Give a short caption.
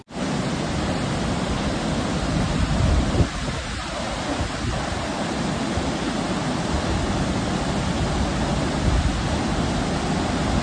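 Burney Falls, a 129-foot waterfall, heard close up from its plunge pool: a steady, dense rush of falling water and spray.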